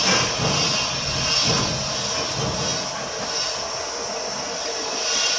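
Steady hum and hiss of running machinery, with a few faint knocks as metal tooling is handled.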